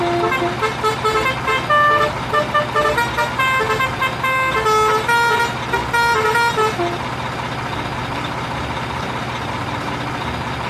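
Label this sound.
truck horn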